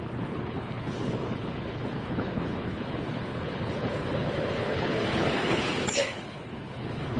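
Steady engine, road and wind noise from a moving vehicle on an asphalt road. An oncoming truck grows louder and passes close by about five and a half seconds in, with a short sharp burst of noise as it goes past.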